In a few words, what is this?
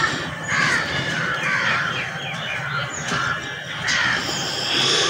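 crow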